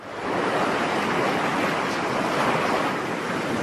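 Sea surf: a steady rush of waves, fading in from silence at the start.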